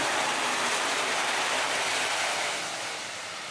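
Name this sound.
race car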